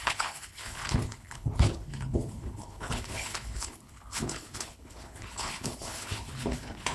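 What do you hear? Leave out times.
Baking paper crinkling and rustling in irregular soft crackles as a rolled sheet of puff pastry is unrolled and smoothed flat on it.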